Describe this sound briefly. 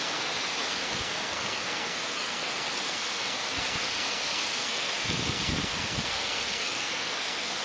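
Heavy hurricane rain falling on a flooded yard, a steady hiss.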